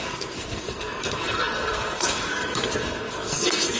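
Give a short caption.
Badminton rally: rackets strike the shuttlecock with a series of sharp cracks.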